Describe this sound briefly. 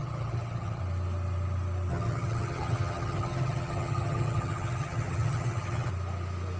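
Steady low drone of a ship's machinery running, with fainter steady hum tones above it and no change in level.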